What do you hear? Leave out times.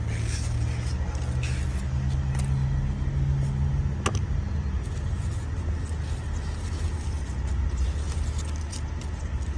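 Hand pruning shears snipping and squash leaves rustling and scraping as lower leaves are cut away, in scattered sharp clicks.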